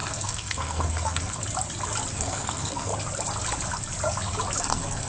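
Wet blended spice paste sizzling and bubbling in hot oil in a nonstick wok as a wooden spatula stirs it, with a steady run of small pops.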